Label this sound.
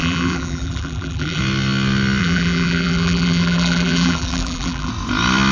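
minibike engine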